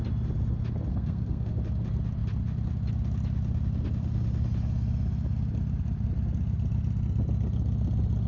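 Motorcycle engine running steadily while riding on the road: a loud, even low rumble with no change in pace.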